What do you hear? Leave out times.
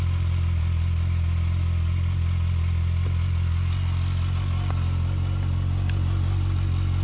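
Kawasaki Ninja H2's supercharged inline-four idling steadily, just started after a fresh oil change.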